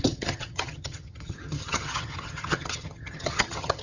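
Paper banknotes and cash envelopes being handled and counted, rustling in many short, irregular crinkles.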